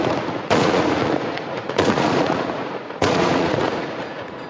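Daytime fireworks: aerial shells bursting into coloured smoke with four loud bangs, roughly one a second, each followed by a long rolling echo that dies away, with a few smaller cracks between them.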